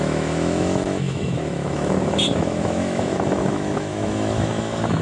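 Motorcycle engine running at low speed, its note rising and falling with the throttle.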